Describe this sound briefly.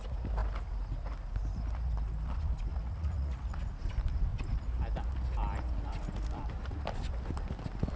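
Horses cantering on a sand arena, their hoofbeats a scattered run of dull knocks.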